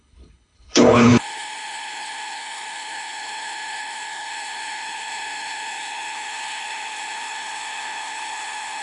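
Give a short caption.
A few faint clicks.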